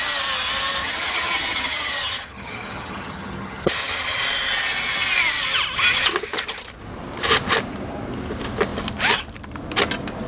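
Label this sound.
power drill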